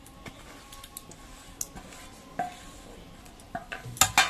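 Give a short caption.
Metal spoon scraping and tapping against a stainless steel bowl as spice paste is spooned onto raw chicken.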